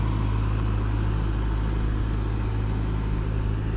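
Loud, steady engine hum of a motor vehicle running close by.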